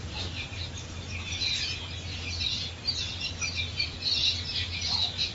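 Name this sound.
birds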